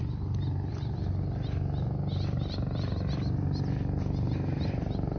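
Steady low rumble, with faint, quick high chirps of small birds over it from about one and a half seconds in, several a second.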